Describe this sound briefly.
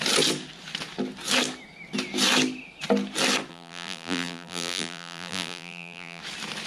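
Gränsfors Bruks drawknife stripping bark from a log.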